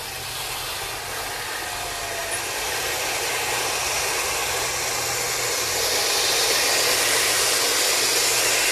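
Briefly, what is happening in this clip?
Radio-controlled model M41 Bulldog tank driving over grass.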